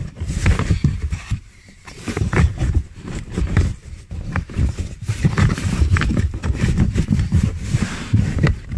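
A pleated cabin air filter being handled and shifted against the filter housing and footwell carpet: irregular scrapes, rustles and light knocks of its frame.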